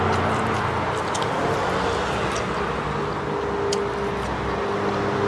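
Chewing on grilled chicken, with a few faint sharp mouth clicks, over a steady low motor hum.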